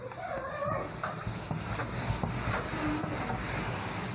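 Cloth wiping marker writing off a whiteboard: steady rubbing, with a few faint squeaks in the first second or so.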